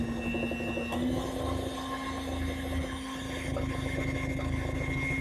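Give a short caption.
Electric hand mixer running steadily, its beaters churning through thick cake batter in a glass bowl.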